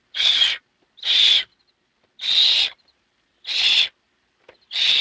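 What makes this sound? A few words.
barn owl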